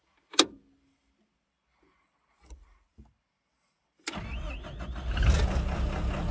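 A knock and a few faint clicks as the key goes into the ignition, then a little past halfway the ASV RT-120 skid steer's diesel engine starts abruptly and runs on loud and steady.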